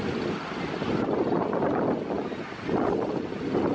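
Wind buffeting the microphone in gusts, over the wash of waves breaking on the shore.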